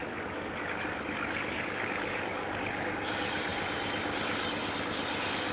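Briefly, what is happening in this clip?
Silverton Alco diesel-electric locomotive hauling a short train of galena ore wagons as it approaches, its engine working under load and growing steadily louder.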